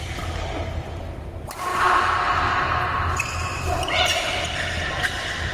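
Badminton rally in an indoor hall: several sharp racket strikes on the shuttlecock, over a steady low hum and players' voices.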